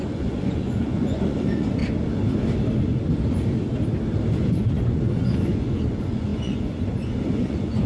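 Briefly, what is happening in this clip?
VGA sliding-wall freight wagons rolling past: a steady low rumble of wheels on rail.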